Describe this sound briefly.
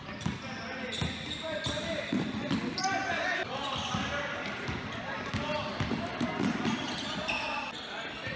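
Basketballs bouncing on a hardwood court in a large gym, with the voices and calls of many players around them.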